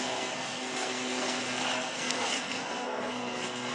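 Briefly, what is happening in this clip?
Freightliner Class 66 diesel locomotive passing with a train of empty intermodal flat wagons: the wagon wheels clatter and click over rail joints and points.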